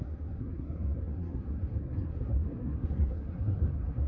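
Inside the cabin of a moving car: a steady low rumble of road and engine noise, with a faint steady hum above it.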